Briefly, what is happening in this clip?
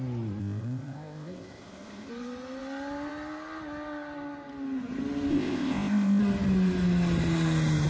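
Suzuki GSX-S1000S Katana's inline-four engine running through a Yoshimura aftermarket exhaust, revving up and down as the motorcycle is ridden. The pitch swings up and down several times.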